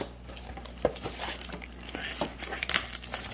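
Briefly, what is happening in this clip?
Hands handling a cardboard trading-card display box and the plastic-wrapped boxes inside it: scattered rustling, crinkling and light knocks.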